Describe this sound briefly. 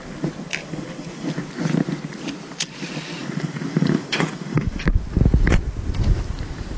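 Hands handling a baitcasting rod and reel, making scattered clicks and rubbing.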